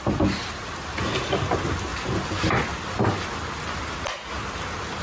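A wooden board being handled on a wooden pallet: several short knocks and clicks at irregular intervals.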